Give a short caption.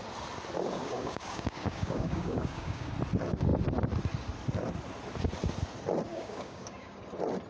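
Wind buffeting a phone's microphone in a moving car.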